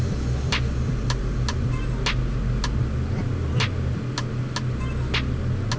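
A steady ticking, about two sharp clicks a second, evenly spaced, over a low steady hum.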